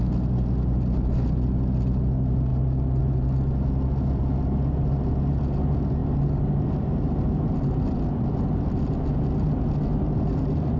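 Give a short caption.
A car driving steadily along a road, heard from on board: a continuous engine hum with road and tyre rumble.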